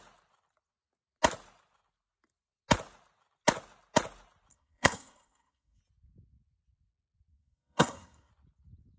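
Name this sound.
pistol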